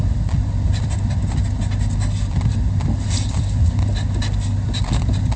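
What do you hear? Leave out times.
Marker pen writing Chinese characters by hand on paper: short, irregular scratches and taps of the felt tip as each stroke is made, over a steady low hum.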